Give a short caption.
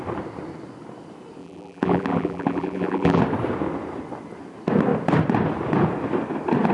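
Aerial firework shells bursting in a display.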